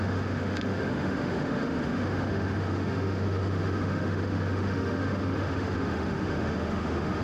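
Steady hum of a running air-conditioning unit: a continuous low drone with a faint high whine above it, and one small click about half a second in.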